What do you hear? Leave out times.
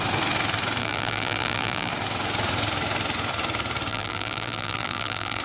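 Engine-driven rice thresher running steadily while bundles of rice stalks are fed into it.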